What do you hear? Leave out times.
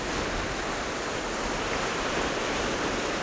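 Sea waves breaking and washing up a sandy, shingly beach: a steady surf noise.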